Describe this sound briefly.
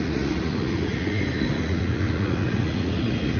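Double-stack intermodal freight cars rolling past close by: a steady low rumble of steel wheels on rail.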